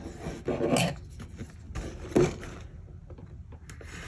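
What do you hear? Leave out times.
A cardboard Lego set box handled on a wooden table: scattered knocks and taps as it is set down and turned, with short scrapes of hands and cardboard.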